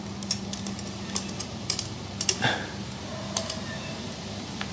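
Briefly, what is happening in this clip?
Scattered light metallic clicks and taps of a hand-held roller tube bender being fitted onto a steel brake line and worked by hand, over a faint steady hum.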